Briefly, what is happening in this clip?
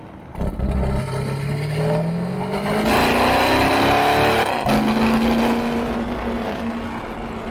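Lamborghini Urus's twin-turbo V8 through an IPE full exhaust system with electric valves, heard at the tailpipe while driving.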